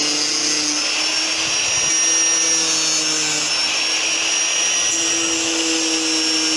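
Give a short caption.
Electric angle grinder with a sanding disc running continuously while sanding a wooden board, a steady high motor whine.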